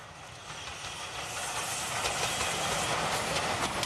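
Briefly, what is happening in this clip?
Steam locomotive hauling a passenger train approaches and passes.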